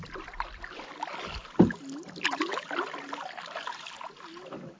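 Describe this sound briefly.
Canoe being paddled: paddle strokes and drips in the water, with a few sharp knocks against the canoe's hull.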